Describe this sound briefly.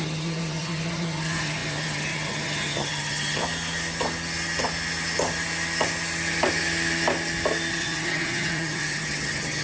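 Electric woodworking power tools running steadily on timber, with a constant motor hum.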